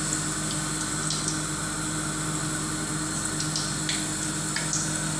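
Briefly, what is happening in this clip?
Hot frying oil sizzling, with scattered small pops and crackles over a steady hiss and a low hum.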